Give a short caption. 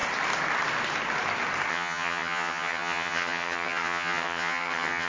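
Audience applauding, a dense steady clapping of many hands.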